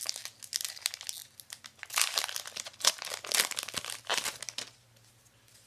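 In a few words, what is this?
booster pack wrapper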